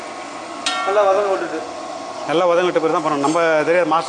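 A metal ladle knocks once against an aluminium cooking pot about a second in, giving a short metallic ring, under a man's voice that grows louder in the second half.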